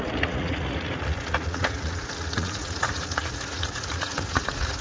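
Anchovies frying in a pan: a steady sizzle broken by frequent crackles and pops of the hot oil.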